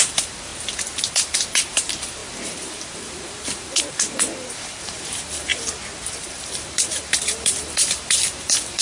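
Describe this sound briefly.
Hands slapping and patting wet mud onto a stick frame: sharp slaps in quick runs of several at a time, with short pauses between.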